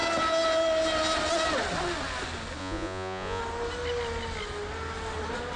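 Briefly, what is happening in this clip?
Electric RC speedboat's brushless motor whining at high speed.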